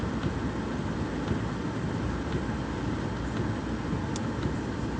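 Rain falling on a car's roof and windscreen, heard from inside the cabin as a steady hiss with faint scattered ticks. One sharp click about three-quarters of the way through.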